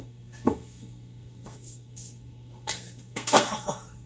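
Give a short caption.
Scattered thumps and scuffs of two people play-wrestling on a carpeted floor.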